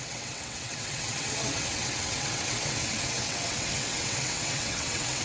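Steady background hiss with a faint low hum and no distinct sound events.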